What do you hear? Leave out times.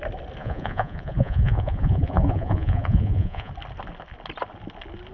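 Muffled underwater sound through a diving camera: low water rumble.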